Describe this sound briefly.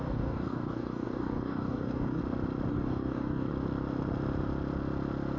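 TaoTao TBR7 motorcycle engine running under way, heard from the rider's seat with wind noise.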